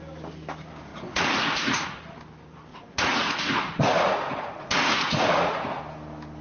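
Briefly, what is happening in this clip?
FN PS90 semi-automatic carbine firing 5.7×28mm rounds.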